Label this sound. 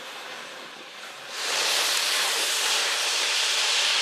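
sizzling pan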